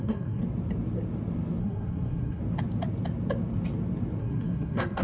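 Hands handling a wig and elastic band close to the microphone: scattered faint clicks and taps over a steady low hum, with a quick cluster of taps and a dull thump near the end.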